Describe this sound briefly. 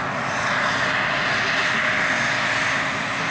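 Turbine-powered RC model helicopter (a large-scale Bell 412 with a Jakadofsky 5000 gas turbine) flying past: a steady turbine whine over the rotor's noise.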